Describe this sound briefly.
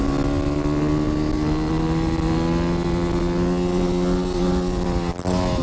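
Yamaha WR250R supermoto's 250 cc single-cylinder engine pulling hard on the road.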